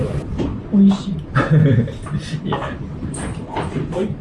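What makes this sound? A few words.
laughter and tableware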